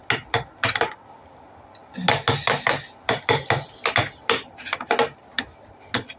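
A metal utensil tapping rapidly against the bottom and sides of a plastic tub while mashing tofu and egg together, about three to four sharp clicks a second. There is a pause of about a second near the start.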